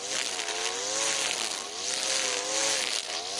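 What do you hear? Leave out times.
Alpina Star 55DP petrol brushcutter's two-stroke engine running at high revs.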